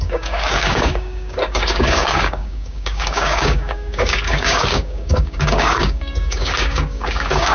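Plastic pocket pages of a photocard binder being turned one after another, each turn a brief crinkling swish of the plastic sleeves, roughly one a second.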